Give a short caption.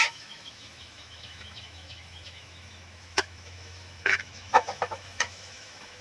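Metal spatula clinking and scraping against a ceramic plate while stir-fry is scooped onto rice, in a few short bursts of clicks and scrapes.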